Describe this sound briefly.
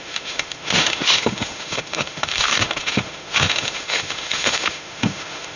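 A machete chopping through fresh wild bamboo shoots at their base: a dozen or more sharp chops at an uneven pace.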